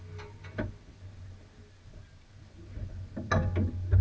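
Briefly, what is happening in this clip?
Muffled idle of a stationary John Deere tractor engine, a low steady hum, with scattered light clicks and knocks.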